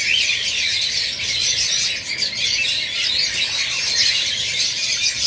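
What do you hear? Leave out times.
A flock of lovebirds chattering without a break: a dense, overlapping mass of shrill, high chirps and squeaks.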